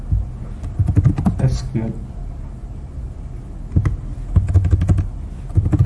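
Typing on a computer keyboard: a quick run of key clicks about a second in, another burst from about four seconds in, and more keys near the end.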